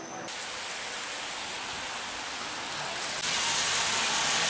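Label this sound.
rain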